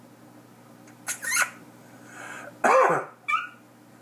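Prairie dog giving its jump-yip call: a loud, high call falling in pitch about three seconds in, followed at once by a short yip, with softer, shorter sounds a second or so before.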